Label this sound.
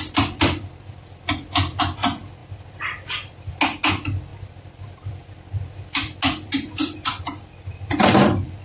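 hammer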